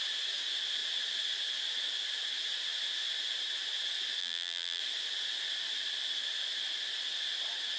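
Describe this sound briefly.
A steady high-pitched whine that holds one pitch without a break and never changes in level.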